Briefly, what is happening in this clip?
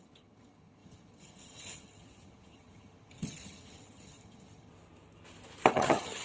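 Groceries being unpacked from a shopping bag: plastic packaging crinkling and rustling, with sharp irregular knocks as packaged items are set down on a hard countertop.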